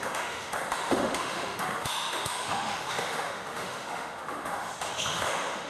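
Table tennis rally: the ball clicks sharply off the bats and bounces on the table again and again in quick succession.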